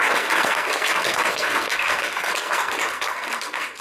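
Audience applauding, many hands clapping, dying away toward the end.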